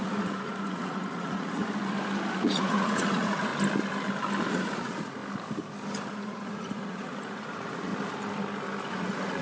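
Aluminium boat's motor running steadily as it moves through the water, a low even hum under water noise against the hull, with a sharp knock about two and a half seconds in.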